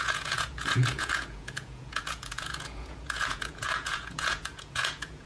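Rubik's cube layers being turned in quick succession: an irregular run of small plastic clicks and clacks as a last-layer edge-swapping algorithm is carried out move by move.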